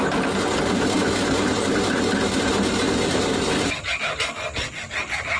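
Drill press running as its bit drills through steel angle iron. About three and a half seconds in this gives way to quieter rhythmic scraping strokes of metal being worked by hand, like a file on steel.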